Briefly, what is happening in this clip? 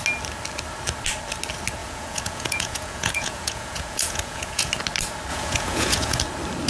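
A lock pick and tension wrench working the pin tumblers of an American 5360 hidden-shackle padlock: irregular small metallic clicks and scrapes of the pick in the keyway, coming in clusters.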